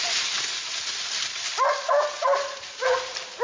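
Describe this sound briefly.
West Siberian Laika hunting dogs barking repeatedly at a treed black bear, baying up the tree to hold the bear there.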